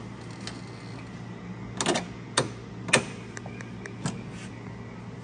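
A few sharp clicks and taps of metal parts as the lower shock bolt is fitted through the shock's lower eye and the control-arm mount: a short cluster about one and a half seconds in, two single clicks over the next second, then fainter ticks. A steady low hum runs underneath.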